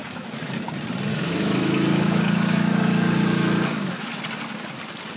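Motorboat engine running, its drone swelling into a loud, steady hum for a couple of seconds midway through and then dropping back abruptly, over a constant background of engine and water noise.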